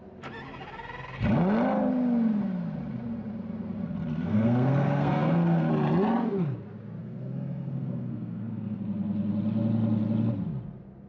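Lamborghini Gallardo Superleggera's V10 with its catalytic converters removed, revved at a standstill. It idles, is blipped sharply about a second in, held at high revs from about four to six and a half seconds in, then raised more slowly again before falling back to idle near the end.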